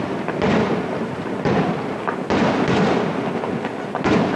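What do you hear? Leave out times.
Aerial firework shells bursting overhead in quick succession.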